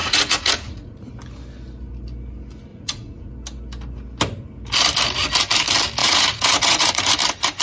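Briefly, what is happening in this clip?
Cordless power driver with a socket extension snugging the transmission pan bolts on a Nissan Titan, in two runs of rapid clicking rattle.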